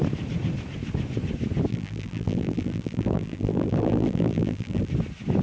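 Sundanese kolecer, wooden propeller windmills on tall bamboo poles, whirring in the wind with a loud, low rumble that surges and fades unevenly.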